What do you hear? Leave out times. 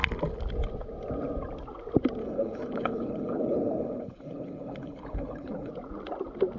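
Muffled underwater water noise picked up by a camera below the surface while snorkelling: a steady rushing and gurgling that swells and fades.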